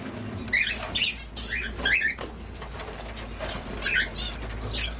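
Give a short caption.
A flock of cage birds, mainly budgerigars, chattering with many scattered short high chirps, and wings fluttering as birds flit about.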